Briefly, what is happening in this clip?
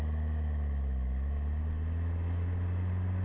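Exhaust of a Skoda Octavia's 1.8-litre turbocharged four-cylinder engine through a straight-through muffler taken from a SAAB 9000 2.3t, heard close at the tailpipe on the move.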